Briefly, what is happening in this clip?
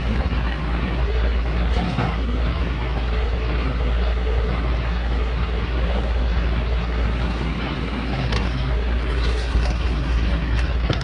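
Steady low rumble and hum, with a few short knocks and the rustle of a padded moving blanket being pulled off a metal bullbar.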